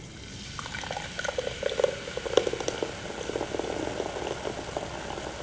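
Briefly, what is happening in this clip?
Carbonated cola (Pepsi Black) poured from a can into a glass.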